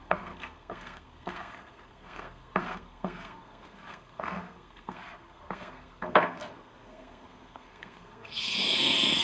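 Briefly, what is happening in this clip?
A plastic card scraping and tapping on a wooden tabletop in a run of short, irregular strokes, chopping a line of powder.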